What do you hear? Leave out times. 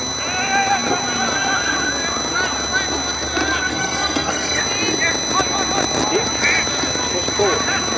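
Several voices shouting and calling across an Australian rules football ground during play, short overlapping calls from players and onlookers.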